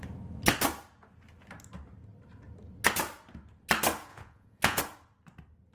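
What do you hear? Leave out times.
Pneumatic nail gun firing nails through a beadboard wainscoting panel into the wall.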